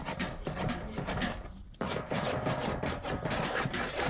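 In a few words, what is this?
spatula scraping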